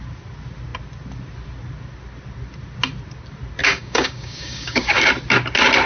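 Thread ends being trimmed close to a seam in cotton fabric. Two sharp clicks come about four seconds in, then a quick run of crisp snips and fabric rustling near the end.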